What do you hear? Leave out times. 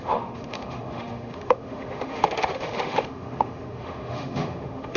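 Drink-making handling noise: irregular small clicks and knocks of cups and metal espresso pitchers being handled and set down.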